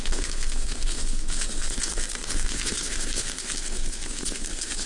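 Shaker bottle of dry spice rub shaken over and over, its granules rattling in a quick run of small ticks.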